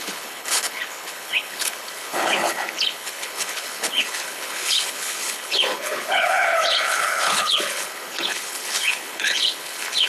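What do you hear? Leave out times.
Hens clucking and a rooster crowing a few times in the background, over scattered clinks of a spoon on a plate and a wire whisk in a glass bowl.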